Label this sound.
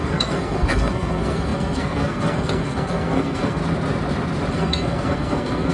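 lathe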